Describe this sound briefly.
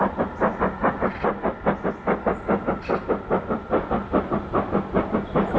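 Caprotti-valve-gear BR Standard Class 5 4-6-0 steam locomotive No. 73129 working hard.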